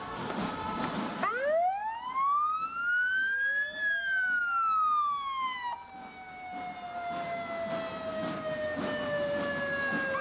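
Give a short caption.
Several ambulance sirens sounding at once.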